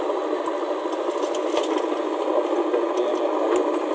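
JCB backhoe loader's diesel engine running steadily while the loader works, with a few faint clicks scattered through.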